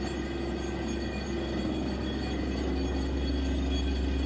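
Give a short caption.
Borewell drilling rig running steadily: its engine and air compressor drone with several high steady whining tones over a low hum, while water from the struck aquifer gushes and sprays out of the bore hole around the drill pipe.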